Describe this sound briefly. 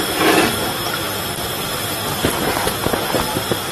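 Near-quiet room tone with a few faint ticks.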